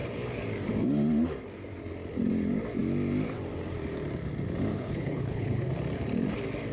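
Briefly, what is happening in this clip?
Beta X-Trainer 300 two-stroke dirt bike engine on the trail, its revs rising and falling over and over as the throttle is worked.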